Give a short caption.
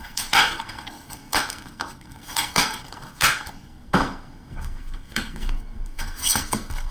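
Hands handling a trading-card box and its packaging: cardboard and plastic rustling with a series of short sharp clicks and taps.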